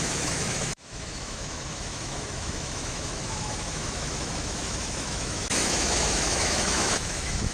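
Steady rushing hiss of floodwater flowing across a road. It cuts out for an instant about a second in, then carries on.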